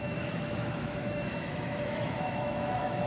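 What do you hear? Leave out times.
Steady, loud noise of electric blower fans running to keep inflatable bounce houses inflated, with a faint steady hum.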